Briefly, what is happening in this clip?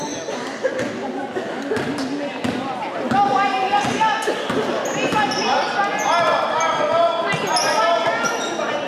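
Basketball game in an echoing gym: a ball dribbling on the hardwood floor, sneakers squeaking, and players and spectators calling out.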